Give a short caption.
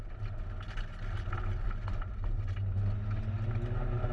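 Peugeot 106 1600 rally car's four-cylinder engine, heard from inside the cabin, driven hard on a tarmac stage: the engine pitch climbs and drops again and again through gear changes, over constant road and tyre noise with scattered clicks and knocks.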